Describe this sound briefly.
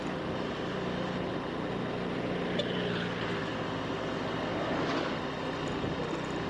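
Motorbike engine running steadily while riding, over wind and road noise.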